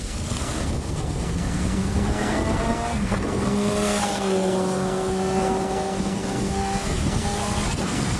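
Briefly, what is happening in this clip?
Wind buffeting the microphone.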